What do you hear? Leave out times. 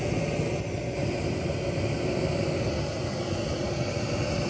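Small gas turbine engine of an HSD J-10A RC model jet running at idle: a steady rush with a thin, very high whine that creeps slightly upward in pitch.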